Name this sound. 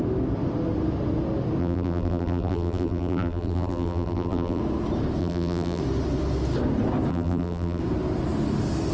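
excavator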